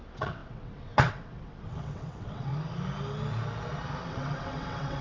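Two sharp metallic clicks, the second louder, then the milling machine's table power feed motor starts about two seconds in, winding up in pitch and then running steadily as it moves the table.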